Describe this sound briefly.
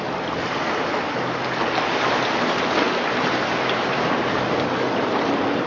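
Recording of ocean surf played through loudspeakers.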